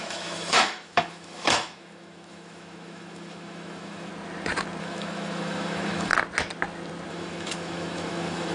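Sharp clicks and knocks of handling in a kitchen: four in the first two seconds, then three in quick succession about six seconds in. A steady low hum runs underneath.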